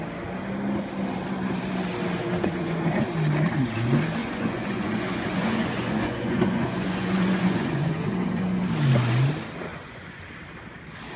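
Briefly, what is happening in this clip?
Jet ski engine droning across the water, its pitch repeatedly dipping and rising again as the throttle changes.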